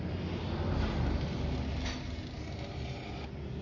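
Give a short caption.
Stick (arc) welding on a tractor engine housing: the electrode's arc crackling steadily.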